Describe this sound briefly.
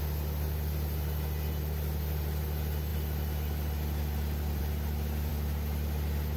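Sawmill band saw cutting a large trembesi log, its motor and blade making a loud, steady low hum over a continuous rushing noise.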